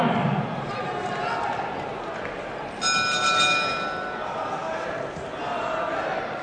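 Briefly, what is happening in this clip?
A man's loud shout in a reverberant hall.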